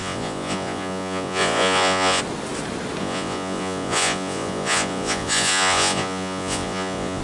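Small hand shovel digging into packed snow in short, irregular scraping strokes, then two sharp knocks close together near the end, the loudest sounds.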